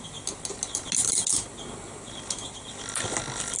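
Light clicking and clattering of makeup tools, a brush and an eyeshadow palette, being handled and tapped. There is a quick cluster of sharp clicks about a second in and a few more near the end.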